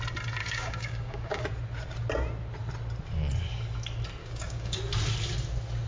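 Water running from a water urn's tap into a steel pot, its pitch shifting as the pot fills, then a few clanks of the pot. About four and a half seconds in, water splashes as it is poured out of the pot into a stainless-steel sink. A steady low hum runs underneath.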